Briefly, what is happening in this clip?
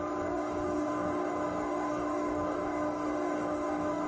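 Rancilio Silvia espresso machine's vibratory pump running with a steady hum as it pushes water through the puck to pull an espresso shot.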